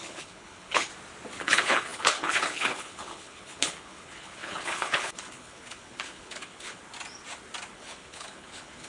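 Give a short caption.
Stiff insulation paper being handled and fitted into the slots of an electric pump motor's stator.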